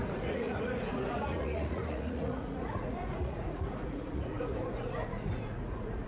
Κεντρική Πλατεία Πτολεμαΐδας, Martiou, Ptolemaida, Greece - Against War
Αποκεντρωμένη Διοίκηση Ηπείρου - Δυτικής Μακεδονίας, Ελλάς, 2 February, 23:54